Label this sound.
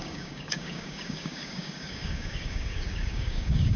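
outdoor ambience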